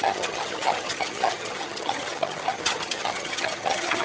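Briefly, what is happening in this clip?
Horse's hooves clip-clopping on the road as a horse-drawn carriage moves away.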